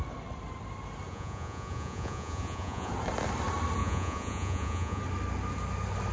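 Distant fire engine siren, a single steady whine slowly rising in pitch as the engine approaches, over the low hum of idling traffic.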